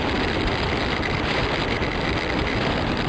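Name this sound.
wind noise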